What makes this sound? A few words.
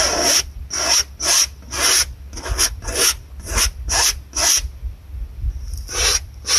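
painting on canvas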